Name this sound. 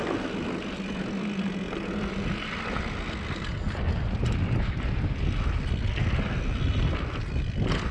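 mountain bike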